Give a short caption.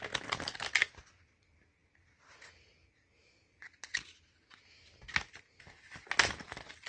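Cardboard-and-plastic blister pack of a toy fingerboard being torn open and crinkled by hand.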